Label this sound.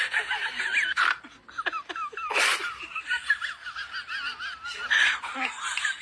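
laughter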